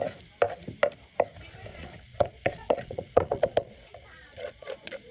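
Wooden pestle pounding chili paste in a wooden mortar: a series of sharp wooden knocks, some in quick runs of several strokes.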